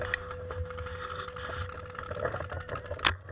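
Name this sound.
paintball gun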